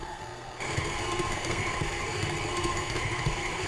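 KitchenAid stand mixer's motor running, its flat beater creaming butter and cream cheese in a glass bowl. It is a steady whir with a fine rhythmic churn, stepping up in level about a second in and then holding.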